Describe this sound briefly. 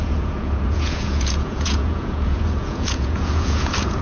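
Spinning rod and reel in use as a jerkbait is twitched and reeled in, giving irregular sharp clicks.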